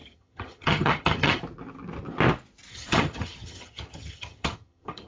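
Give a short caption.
Acrylic paint markers and sheets of white card being handled on a wooden desk.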